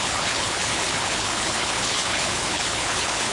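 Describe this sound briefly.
Steady rain falling, an even hiss throughout, with a few short, high chirps breaking through now and then.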